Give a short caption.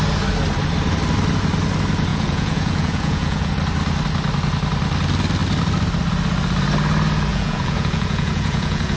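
Polaris side-by-side's engine running close to the microphone.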